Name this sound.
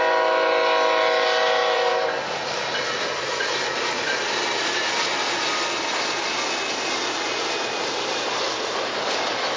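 freight train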